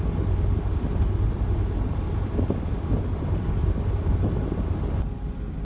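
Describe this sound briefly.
A catamaran's engine running steadily while the boat motors along, heard as a continuous low hum under a broad rushing noise.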